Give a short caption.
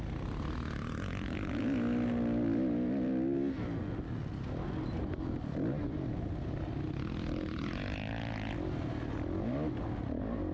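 Motocross dirt bike engine running hard. Its pitch rises and falls again and again as it revs up and backs off, over a constant low rumble.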